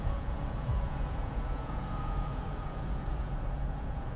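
Steady low road rumble and tyre noise of a car cruising at about 70 km/h, heard from inside the cabin.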